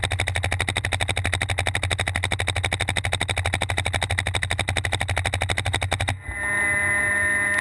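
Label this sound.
paintball marker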